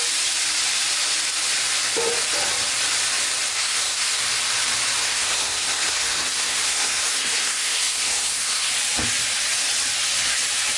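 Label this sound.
frying chicken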